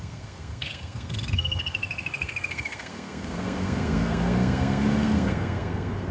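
Woodland kingfisher calling: a sharp high note, then a descending trill lasting over a second. Under it a vehicle engine runs low, growing louder about halfway through as its pitch rises and falls.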